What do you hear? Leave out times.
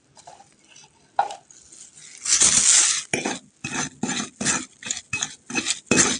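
A tool scraping and stirring a wet grey paste of ammonium chloride and mercury in a metal bowl.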